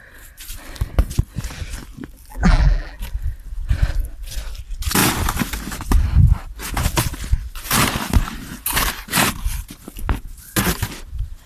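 Packed snow crunching and breaking up as a long-handled shovel digs and hacks into an igloo's snow pile, in irregular strokes, several of them louder from about the middle on.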